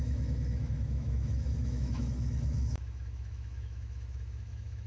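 Off-road pickup's engine running at low revs on a rock-crawling trail, a steady low rumble with an even beat. It becomes quieter and settles to an idle about three seconds in.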